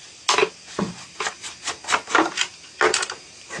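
Plastic oil-tank filler cap of a Makita UC4041A electric chainsaw being unscrewed by hand: a run of short, irregular plastic clicks and scrapes as the cap turns and comes off.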